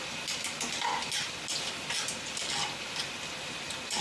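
Kitchen tongs clicking and tapping against a frying pan as shrimp are turned over: a scatter of light, irregular clicks.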